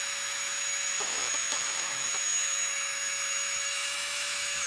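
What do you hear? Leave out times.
Hot air gun running, its fan motor giving a steady high whine over rushing air.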